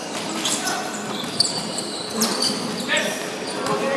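Basketball game in a large sports hall: a basketball bouncing on the wooden court amid players' footsteps and shouts, with a sharp knock about one and a half seconds in.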